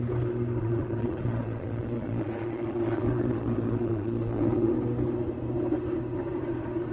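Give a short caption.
Electrical arc and fire at a power substation, heard as a steady low hum with a buzz in it that holds at one pitch.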